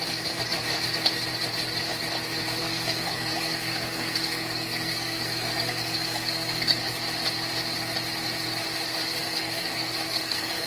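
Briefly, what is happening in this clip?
Electric countertop blender running at a steady speed, blending fruit with ice cubes and milk. The motor starts suddenly.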